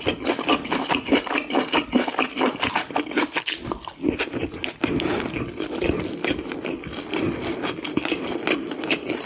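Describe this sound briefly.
Close-miked chewing and mouth sounds of someone eating braised sea bream: a dense, uneven run of short wet clicks and smacks.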